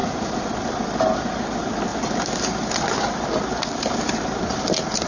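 Steady running of a safari vehicle's engine, with a scatter of sharp clicks and snaps from about two seconds in.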